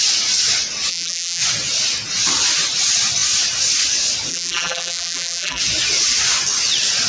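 Chalkboard duster wiping chalk off a blackboard: faint, repeated rubbing strokes, about one a second.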